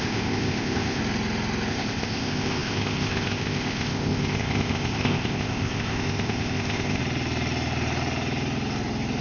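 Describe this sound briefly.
Engine of a compact towable backhoe running steadily while its hydraulic arm digs, its note shifting slightly a few times.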